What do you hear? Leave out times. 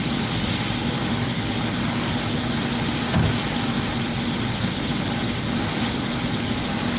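Kitchen range hood exhaust fan running with a steady hum and hiss.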